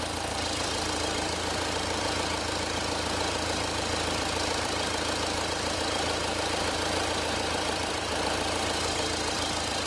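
Four-cylinder common-rail diesel engine idling steadily.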